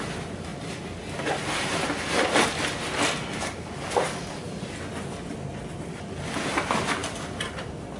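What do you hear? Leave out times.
Rustling of fabric and webbing as a person puts on and adjusts a military uniform and load-bearing vest.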